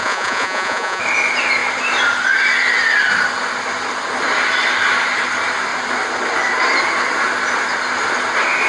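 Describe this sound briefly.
Woodland ambience.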